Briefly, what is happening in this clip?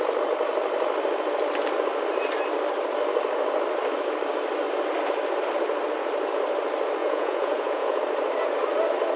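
JCB 3DX backhoe loader's diesel engine running steadily while the backhoe digs, with a few light clicks scattered through it.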